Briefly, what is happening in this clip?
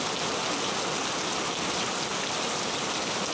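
Steady rain, a constant hiss with scattered faint drop ticks throughout.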